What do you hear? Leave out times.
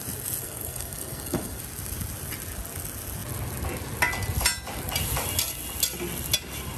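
Quail eggs with onion and green chilli sizzling in oil on a flat metal griddle.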